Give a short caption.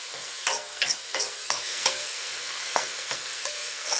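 Stir-fried vegetables sizzling steadily in a wok, with a spatula scraping and clicking against the pan as they are tossed.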